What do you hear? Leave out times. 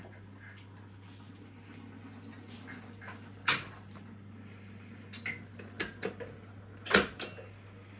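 Steady low hum from an idle 1969 Bergmann Jupiter Saphir 120H jukebox, with a handful of short clicks.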